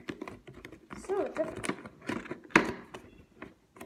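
Cardboard toy box being handled: a string of light clicks and taps from fingers and cardboard, with one louder knock a little before three seconds in, and a short spoken word.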